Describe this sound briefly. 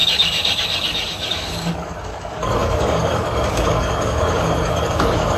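Metal-turning lathe running and cutting metal meat-mincer parts, with a high steady squeal from the cutting tool.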